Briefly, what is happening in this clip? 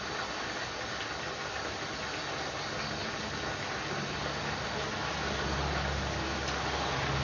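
Curry simmering in a wok, a steady quiet hiss.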